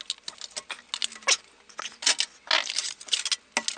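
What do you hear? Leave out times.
Irregular clicks, clatter and rustling as circuit boards are pulled out of their slots in a metal instrument chassis and ribbon cables are shifted about.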